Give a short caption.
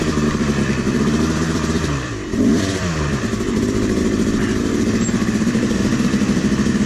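Yamaha 250 two-stroke dirt bike engine heard from on board while riding a rutted trail, its pitch rising and falling as the throttle is rolled on and off, with brief drops in level when the throttle is chopped.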